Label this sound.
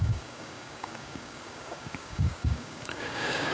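breathing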